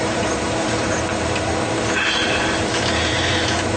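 DVD player's disc drive mechanism working as it tries to load a disc: faint motor whirring and small clicks, with a brief louder mechanical whirr about two seconds in.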